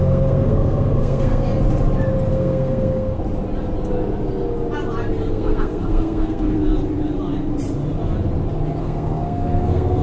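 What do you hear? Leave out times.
Interior sound of a 2010 New Flyer D40LF transit bus under way, heard at floor level in the cabin. Its Cummins ISL9 diesel drones low and steps up and down.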